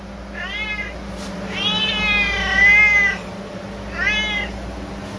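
Domestic cat meowing three times, the middle meow long and drawn out. This is hunger meowing, which the owner blames on the cat's diabetes.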